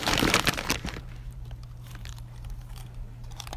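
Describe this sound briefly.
Snack packaging crinkling loudly in three long bursts.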